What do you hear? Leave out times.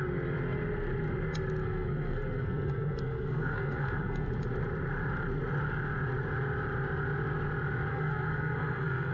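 Ford Crown Victoria race car's V8 engine running hard, heard from inside the cockpit.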